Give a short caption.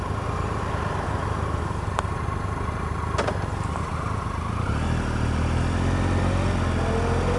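Triumph Explorer motorcycle's three-cylinder engine running steadily while riding.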